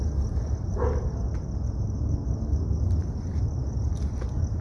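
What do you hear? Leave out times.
Crickets chirring steadily as a high background over a low outdoor rumble.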